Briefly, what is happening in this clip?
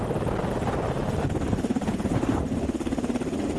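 Military helicopter hovering low overhead, its rotor and turbine noise steady and loud. The sound shifts abruptly a few times as the footage cuts between shots.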